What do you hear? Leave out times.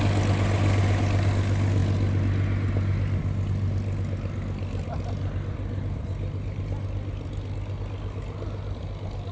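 A de Havilland Dragon Rapide biplane's two six-cylinder piston engines running as it taxis past, a steady low drone.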